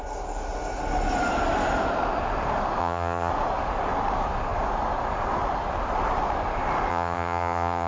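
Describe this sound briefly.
Intermodal container freight train passing at speed close by.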